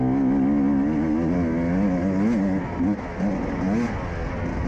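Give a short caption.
Husqvarna enduro motorcycle engine running under load as it is ridden.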